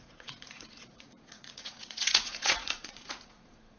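Foil hockey-card pack wrapper crinkling and tearing open, with a louder run of crinkling about two seconds in that lasts about a second.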